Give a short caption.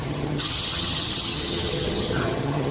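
R68 subway train leaving a station.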